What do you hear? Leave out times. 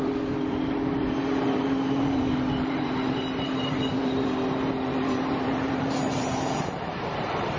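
Union Pacific streamlined passenger cars rolling past on the curve.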